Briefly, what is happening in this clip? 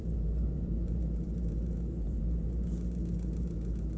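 2001 Ford F-150's V8 engine idling steadily, heard from inside the cab as a low, even hum.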